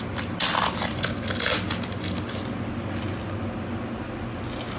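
A foil trading-card pack wrapper being torn open: two short rips about a second apart, the second the louder.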